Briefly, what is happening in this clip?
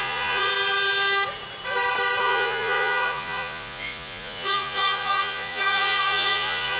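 Car horns of a passing convoy honking together almost without a break, several steady held notes sounding at once, easing off briefly a few times.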